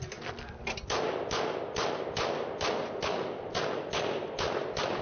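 Handgun firing a string of about ten shots, evenly spaced at roughly two a second, starting about a second in. A few fainter sharp cracks come before the string.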